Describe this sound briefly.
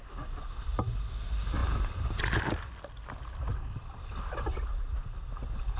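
Wind buffeting an action camera's microphone on a stand-up paddleboard riding surf, with water sloshing and rushing around the board.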